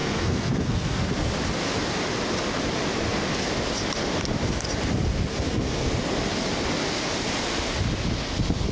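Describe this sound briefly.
Wind blowing over the microphone together with ocean surf: a steady rushing noise.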